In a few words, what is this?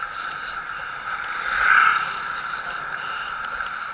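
bicycle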